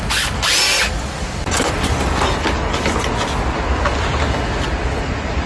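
Cordless drill-driver run in two short bursts, unscrewing the muffler bolts from a two-stroke brush cutter engine, followed by a few light clicks and a sharp click of metal parts near the end.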